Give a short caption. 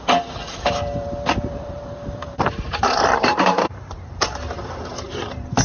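Stunt scooter riding on concrete: wheels rolling, sharp clacks and knocks as the scooter lands and hits the ground, and grinds scraping along a concrete ledge and a round metal rail.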